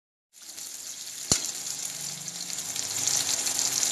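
Sliced onions and cumin seeds sizzling steadily in hot mustard oil in an aluminium kadhai. The sizzle breaks off for a moment just after the start, and a single sharp knock sounds about one and a half seconds in.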